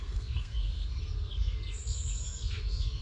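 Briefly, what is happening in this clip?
Small birds chirping and twittering.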